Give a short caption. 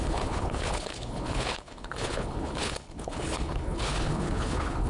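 Crickets chirring in the dark.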